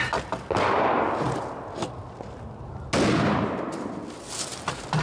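Two rifle shots from a Rock River CAR A2 AR-15 carbine, about two and a half seconds apart, each followed by a long echo that dies away over a second or more. A few light clicks sound between them.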